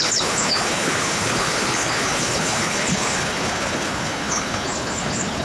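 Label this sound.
stream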